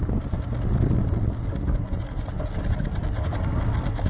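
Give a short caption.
Honda X-ADV's parallel-twin engine running steadily at cruising speed while ridden, with wind buffeting the microphone.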